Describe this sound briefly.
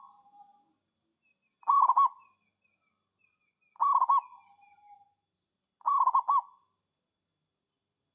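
Zebra dove (perkutut) cooing.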